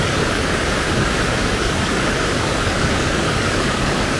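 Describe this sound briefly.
Steady rush of a waterfall, water pouring down wide travertine cascades and over limestone terraces.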